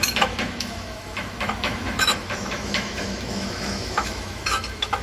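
Irregular light metallic clicks and taps from hands working the valve rocker arms on a Deutz TD 2011 L04 diesel's cylinder head during a valve lash adjustment, over a steady low workshop hum.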